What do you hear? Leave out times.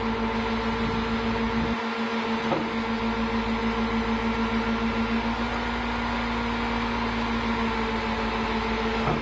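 The MAN knuckle boom truck runs its engine at steady raised revs to power the Palfinger crane's hydraulics, making a constant, even-pitched drone. A few faint clicks or knocks from the crane and grapple saw work sound over it.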